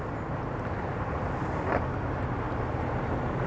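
Small bowrider's engine running under way with its drive trimmed up too high, the propeller churning spray at the surface; the steady engine noise slowly grows louder, with one brief knock about one and a half seconds in.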